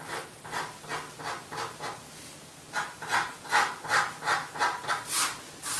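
Soft pen strokes scratching on drawing paper, about three a second, growing louder and quicker in the second half. Near the end come two sharper sweeps as the sheet is slid across the desk.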